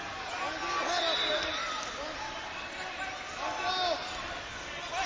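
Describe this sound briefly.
Wrestling shoes squeaking on the mat in many short, rapid chirps as the wrestlers scramble, over the hubbub of voices in a large hall.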